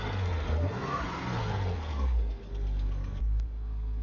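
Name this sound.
car engine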